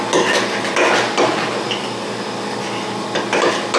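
A stirring utensil knocking and clinking against a mixing bowl while flour is stirred into bread dough: a few sharp, irregular knocks, with a quick cluster of them near the end.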